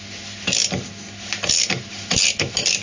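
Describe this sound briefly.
Ratchet ring spanner clicking in irregular runs as it is swung back and forth, turning the press screw of a motorcycle chain tool to flare the rivets of a chain connecting link. Sharp metal knocks come between the runs.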